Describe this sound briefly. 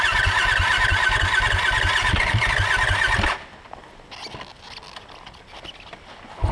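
Dirt bike engine running with an uneven beat.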